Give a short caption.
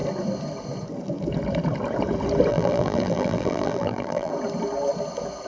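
Underwater water noise with bubbling and gurgling.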